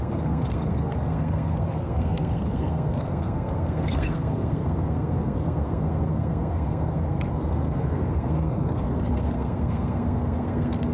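Small songbirds at a feeder: scattered short high chirps and clicks, one louder about four seconds in, over a steady background hiss with a faint low hum.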